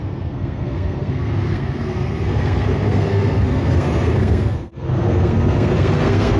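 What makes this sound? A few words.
race truck engines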